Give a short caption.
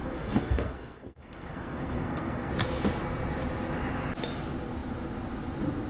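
Glass dessert cups clinking against a metal tray as they are set down and shifted.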